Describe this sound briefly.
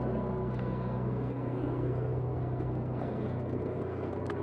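A steady low mechanical drone, an unseen engine or machine running, with a faint constant high whine above it.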